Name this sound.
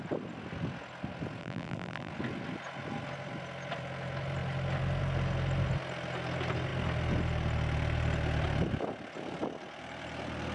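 tractor engine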